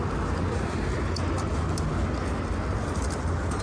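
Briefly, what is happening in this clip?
Clicks and knocks of a car's fuel filler being handled: the gas cap comes off and a pump nozzle goes into the filler neck.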